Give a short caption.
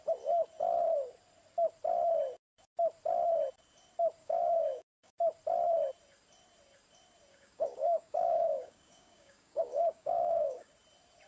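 Spotted dove cooing.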